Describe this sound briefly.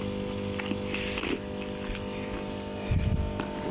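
Plastic pouches and packaging being handled, with scattered rustling, crinkling and small clicks over a steady background hum.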